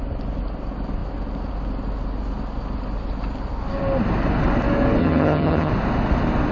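Steady rumble and hiss of wind and rain on a phone microphone, growing a little louder about four seconds in.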